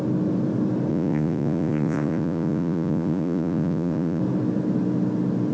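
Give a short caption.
Light single-engine piston plane's engine and propeller droning steadily in the cockpit during the approach to landing, with a steady hum that drifts slightly lower over the span. A few faint clicks sound over it.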